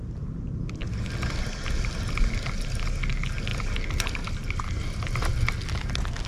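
Spinning reel being cranked to retrieve line: light, rapid clicking and ticking starting about half a second in, over a steady low rumble of wind on the microphone.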